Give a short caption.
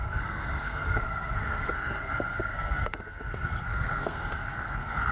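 A large flock of snow geese calling all at once, a continuous din of many overlapping honks, with a low rumble underneath.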